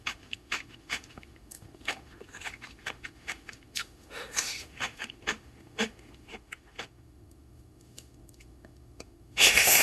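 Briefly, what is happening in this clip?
Eating sounds of udon noodle soup.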